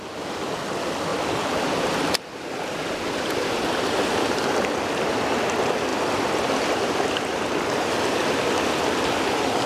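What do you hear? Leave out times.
Mountain stream rushing over rocks in a small rapid, a loud steady rush of water.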